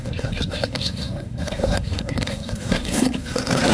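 Plastic bag crinkling as it is handled, loudest in a cluster near the end, over light rustling and scraping.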